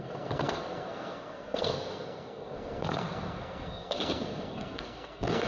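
Skateboard wheels rolling on a smooth concrete floor, broken by several sharp clacks and thuds of the board, the loudest near the end.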